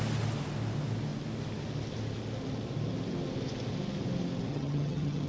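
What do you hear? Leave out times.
Produced airship ambience: a steady low rumbling drone with wind rushing over it, swelling into three gusts.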